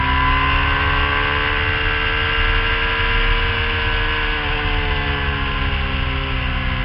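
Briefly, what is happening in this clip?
Motorcycle engine running at road speed, its pitch rising and falling as the throttle is opened and closed through a run of bends, over a steady low drone.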